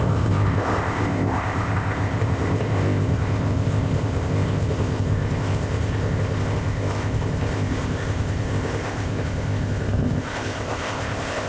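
Motorboat running at speed while towing a banana boat: a steady low engine drone under the rush of water and wind buffeting the microphone.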